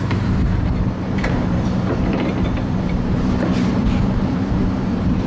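Steady low mechanical hum of the workshop, with a few sharp metallic clicks from hands and tools working a bolt, nut and washer into the frame to fit a bolt-on chassis brace.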